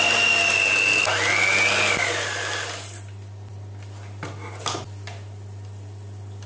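Electric hand mixer running, beating the last egg into thick choux pastry dough in a steel pot; its motor whine dips briefly about a second in, picks up again, then winds down and stops about three seconds in. After it stops there are a couple of faint clicks over a low steady hum.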